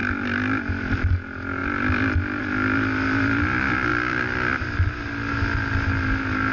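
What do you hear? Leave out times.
Race quad's engine running hard under the rider, its revs rising and falling over and over with throttle and gear changes. Sharp knocks from the rough dirt track come through the chassis.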